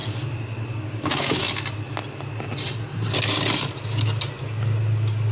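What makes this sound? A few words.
frost scraping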